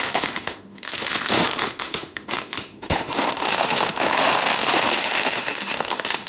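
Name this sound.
plastic wrap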